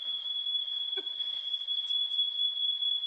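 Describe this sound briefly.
Household smoke alarm sounding one steady, loud, high-pitched tone, set off by smoke from fish cooking in a 500-degree oven.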